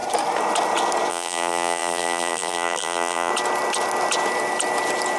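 Flat-blade screwdriver turning the screw on a pipe bonding clamp fastened to black iron gas pipe: faint, irregular small metal clicks and scrapes, over a faint steady hum of several tones.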